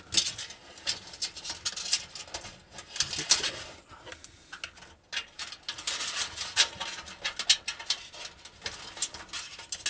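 Flat black front-panel cables being pulled and fed through a computer case's cable-routing opening: irregular rustling and rubbing of cable against the case, with scattered light clicks and knocks.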